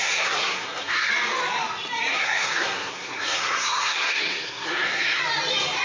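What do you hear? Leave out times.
Many young children's voices chattering and calling out over one another without a pause.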